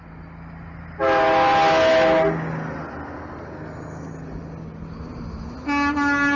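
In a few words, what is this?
truck horn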